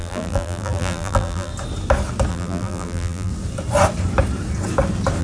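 Chalk writing on a blackboard: scratchy strokes with short sharp taps as the chalk meets the board, the strongest about two seconds in and again about four seconds in, over a low steady hum.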